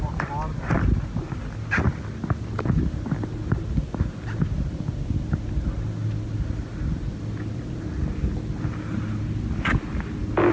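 Thick clear lake ice cracking under people walking on it: scattered sharp clicks and pings, with a louder crack near the end.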